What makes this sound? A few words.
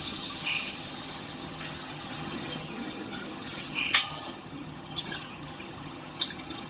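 stirring pan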